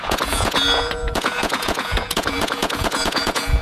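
Arsenal Strike One pistol firing a rapid string of shots, about three a second, with steel targets ringing between the shots.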